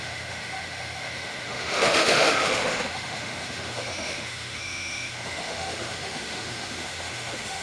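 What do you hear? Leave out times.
Motorized TrackMaster toy trains running on plastic track, their small electric motors and gears whirring steadily.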